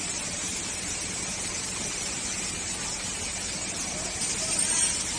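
Steady background hiss with a low, even hum underneath, and a faint high whine for about a second near the middle.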